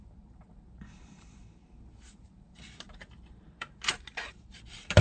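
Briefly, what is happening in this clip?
Handling noise from a 3D-printed plastic airsoft FPG being turned over and repositioned by hand: scattered plastic clicks and knocks.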